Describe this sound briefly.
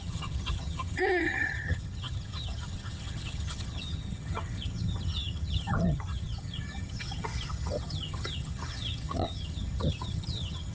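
Native pigs, a sow and her piglets, grunting in short scattered calls as they graze in the grass.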